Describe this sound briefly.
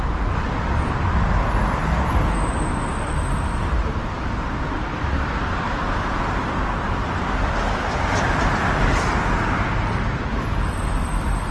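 City street traffic: cars driving past in a steady stream, the noise swelling now and then as vehicles go by close.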